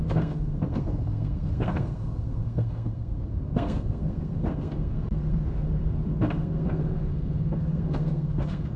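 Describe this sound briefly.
Alpine coaster sled running downhill on its twin steel tube rails: a steady rolling rumble of the wheels with repeated sharp clacks.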